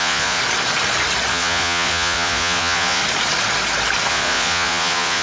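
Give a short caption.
Steady, even rushing hiss with no distinct animal sounds standing out.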